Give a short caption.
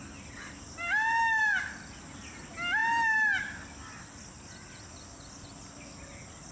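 Indian peafowl calling.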